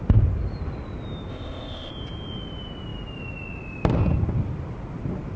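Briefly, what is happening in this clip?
Fireworks display.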